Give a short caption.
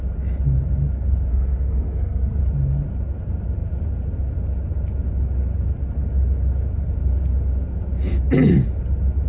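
Steady low rumble of a Norfolk Southern freight train of autorack cars rolling past, heard from inside a car.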